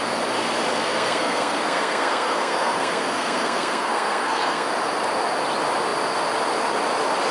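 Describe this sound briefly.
Steady outdoor background noise, an even hiss with no clear bird calls, broken by a few faint short high ticks.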